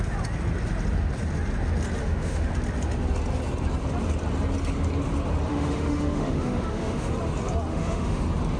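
Busy street ambience: crowd chatter from many people walking, over a steady low rumble of vehicle and bus engines, with a low engine hum that fades out about six seconds in.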